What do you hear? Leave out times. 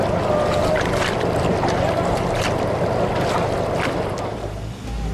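Harbour water ambience around small boats: water lapping and splashing against hulls, with scattered knocks and distant voices calling.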